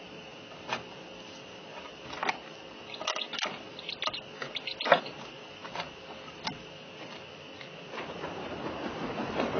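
Adult great horned owl arriving at a wooden nest box: a series of sharp clicks and scrapes, busiest in the middle, then a rustling swell near the end as it shuffles onto the wood-chip floor. A steady faint high hum runs underneath.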